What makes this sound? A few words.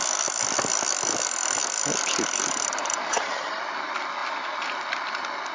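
fishing reel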